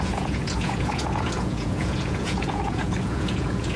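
Several 3-week-old Australian Shepherd puppies lapping puppy mush from a metal pan: a quiet, irregular run of small wet licks and smacks.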